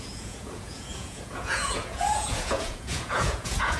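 A dog gives a short, faint whine about two seconds in, followed by a few soft knocks near the end.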